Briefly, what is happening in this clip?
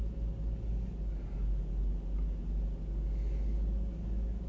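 Low steady engine rumble heard from inside a car on a moving river ferry.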